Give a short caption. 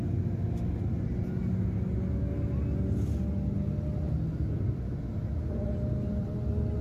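Intercity bus engine and road noise heard from inside the passenger cabin while the bus drives along: a steady low drone, with the engine's pitch slowly drifting up and down.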